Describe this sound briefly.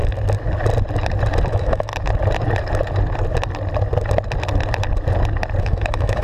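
Mountain bike descending a rough, stony forest trail: a continuous rumble of tyres over loose stones and roots, with steady rattling and knocking from the bike.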